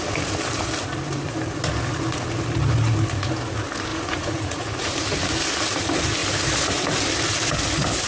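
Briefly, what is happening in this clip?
Onions and meat sizzling in hot oil in a non-stick wok while a wooden spatula stirs them, with a few sharp knocks of the spatula against the pan.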